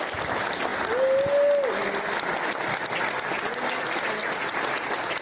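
Large audience applauding steadily, with one long held call from a single voice rising over the clapping about a second in.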